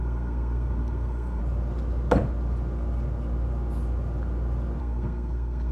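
Cast end cap of an Avey repulsion induction motor being fitted onto the armature shaft by hand: one sharp metal knock about two seconds in and a lighter click near the end. A steady low electrical hum runs underneath.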